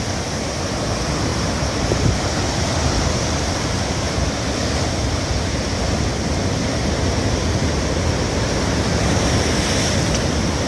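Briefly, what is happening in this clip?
Heavy surf in a rough sea: breakers crashing and washing over shoreline rocks in a continuous rush of water, swelling louder a few times as big waves break. Wind buffets the microphone.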